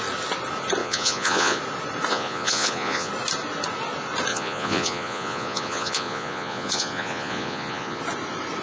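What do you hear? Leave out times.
Irregular clicks and knocks from the BigDog quadruped robot's feet and legs stepping over loose concrete cinder blocks.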